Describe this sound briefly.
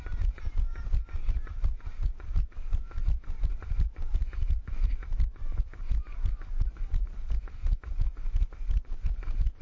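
Running footsteps jolting a body-worn action camera: a quick, even rhythm of low thumps that goes on without a break.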